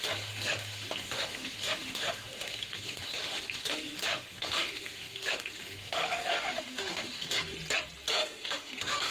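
Sliced ginger and onion sizzling in oil in a wok, stirred with a spatula that scrapes and clacks against the pan many times over.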